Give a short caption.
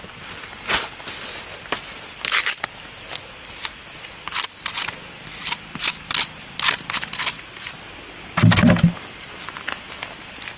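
Irregular sharp knocks and cracks of a long digging pole jabbing into soil and dry bamboo leaf litter to dig out a wild bamboo shoot.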